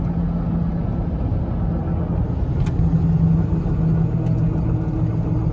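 Pickup truck driving down a paved road, heard from inside the cab: a steady low hum of engine and tyre noise.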